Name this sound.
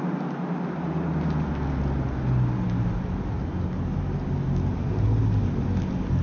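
car engine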